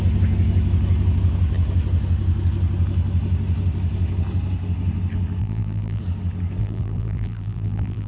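2019 Ram pickup's custom exhaust, catless with no rear resonators and only a 40 series muffler, idling with a steady low rumble. It fades gradually as the distance from the truck grows.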